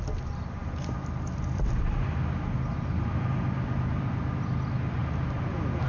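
A vehicle engine running as a steady low hum, with a few faint clicks and a dull thump about two seconds in.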